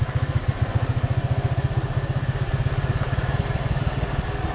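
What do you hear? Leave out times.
An engine or motor running continuously.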